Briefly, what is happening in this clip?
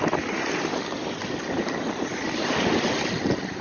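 Wind buffeting the microphone over small waves washing at the shoreline, with the faint steady whine of a radio-controlled boat's motor running out on the water.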